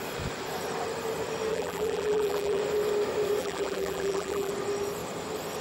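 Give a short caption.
Airbus A321neo jet engines idling as the airliner taxis on the runway: a steady hum that wavers slightly in pitch.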